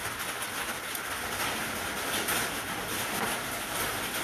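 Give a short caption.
Small clicks and rattles of an RC servo's plastic parts being handled and taken apart by hand, scattered irregularly over a steady hiss.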